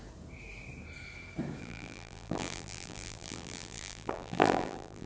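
Grooming handling noises on the table: a few knocks and rubs, the loudest about three-quarters through, with a hissing stretch in the middle that fits short sprays of aerosol hairspray on a poodle's topknot.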